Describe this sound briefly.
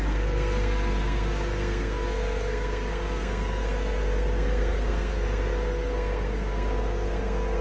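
Richpeace multi-needle high-speed quilting machine running, a steady mechanical din with a deep low hum and a constant whine.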